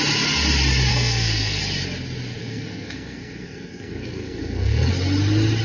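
Engine of rice-harvest machinery running under load. It is loud for the first two seconds, its pitch dropping a little early on, then eases off and quietens, and revs up again about five seconds in.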